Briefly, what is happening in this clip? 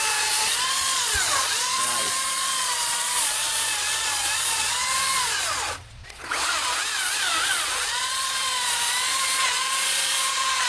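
Power saw cutting through a tree branch: a high motor whine that keeps sagging in pitch as the blade bites into the wood.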